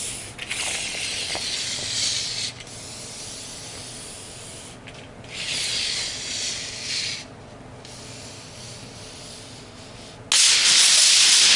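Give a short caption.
Steel tape-measure blade of a Lufkin ShockForce 25-foot tape sliding out of its case and through the hand in a slow standout test: a hissing rasp in spells.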